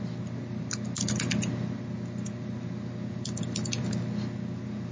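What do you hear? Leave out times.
Computer keyboard typing in short bursts of keystrokes, with a few single clicks between them, over a low steady hum.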